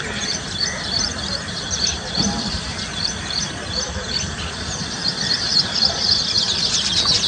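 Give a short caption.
Baya weavers chattering.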